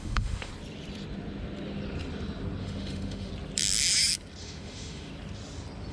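A fly reel's click-pawl ratchet buzzing once for about half a second as line is pulled off the spool, with a few small clicks near the start. A steady low motor hum runs underneath.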